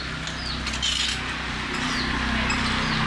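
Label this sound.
bird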